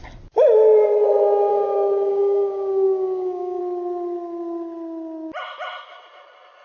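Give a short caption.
A canine howling.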